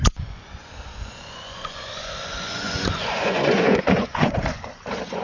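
Arrma Kraton 6S brushless RC truck accelerating hard, its motor whine rising steadily in pitch for a couple of seconds, then a louder rush of tyre noise and several sharp knocks as it reaches the ramp and lands.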